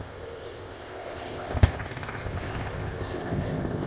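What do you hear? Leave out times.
UH-60 Black Hawk helicopter flying low.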